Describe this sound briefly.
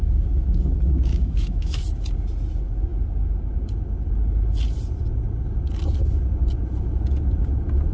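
Jeep Gladiator driving on a snow-covered forest road, heard from inside the cab: a steady low rumble of engine and tyres, with scattered clicks and knocks.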